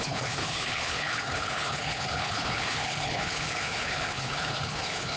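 Chicken wings simmering in adobo sauce in an open pot: a steady sizzle, with a slotted spatula stirring the pieces.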